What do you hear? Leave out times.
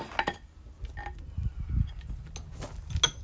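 A hammer strikes a long steel bolt to drive it through a drilled wooden gate post.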